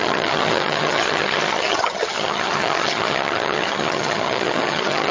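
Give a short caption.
Fast mountain stream in spate, swollen with overnight rain, rushing and splashing close by with a steady, even rush of water.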